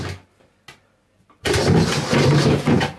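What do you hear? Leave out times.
An upturned plastic stool being shoved and scraped across a hard floor by a dog trying to get at a ball underneath, with knocks against the wall.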